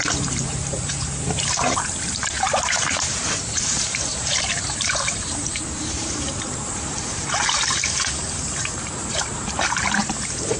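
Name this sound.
water splashing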